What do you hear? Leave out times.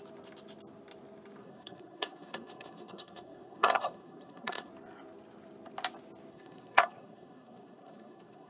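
Hand tools and small steel screws clinking and tapping as the screws of a pump's seal cover are loosened and removed: about a dozen irregular sharp metallic clicks.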